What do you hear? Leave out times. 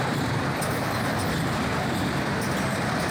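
Freight train of enclosed autorack cars rolling past at close range: a steady rumble and wheel noise on the rails.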